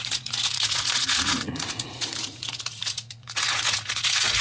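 Thin clear plastic bag of minifigure parts crinkling as hands handle it and pull it open, with a brief lull about three seconds in.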